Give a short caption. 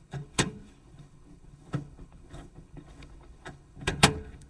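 Scattered light clicks and taps, some sharp, from hands handling the flame sensor and its wires against the sheet-metal burner bracket of a Goodman/Amana gas furnace.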